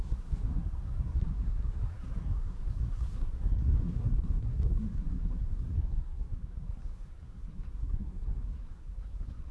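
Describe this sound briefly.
Honeybees buzzing around an opened beehive as its wooden boxes and frames are lifted off.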